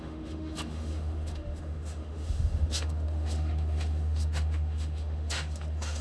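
Soft grass broom sweeping a concrete floor: short scratchy swishes of the bristles, over a steady low hum.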